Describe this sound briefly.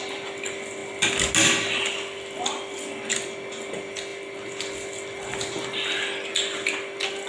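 Two people eating rice by hand: scattered wet mouth clicks and smacks of chewing, fingers working the rice, and a few sharper knocks of bowls or spoons.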